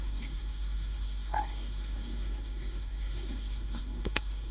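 A Chihuahua puppy gives one brief high-pitched whimper about one and a half seconds in, over a steady low hum. Near the end comes a single sharp click, the loudest sound.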